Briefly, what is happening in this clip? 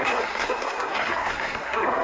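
Water splashing and rushing as a horse wades through a lake.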